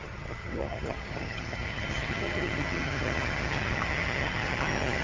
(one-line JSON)
{"title": "Ascolto il tuo cuore, città. I listen to your heart, city. Several chapters **SCROLL DOWN FOR ALL RECORDINGS** - It’s seven o’clock with bells on Wednesday in the time of COVID19 Soundwalk", "date": "2020-04-15 18:53:00", "description": "\"It’s seven o’clock with bells on Wednesday in the time of COVID19\" Soundwalk\nChapter XLVI of Ascolto il tuo cuore, città. I listen to your heart, city\nWednesday April 15th 2020. San Salvario district Turin, walking to Corso Vittorio Emanuele II and back, thirty six days after emergency disposition due to the epidemic of COVID19.\nStart at 6:53 p.m. end at 7:21 p.m. duration of recording 28’09”\nThe entire path is associated with a synchronized GPS track recorded in the (kmz, kml, gpx) files downloadable here:", "latitude": "45.06", "longitude": "7.69", "altitude": "239", "timezone": "Europe/Rome"}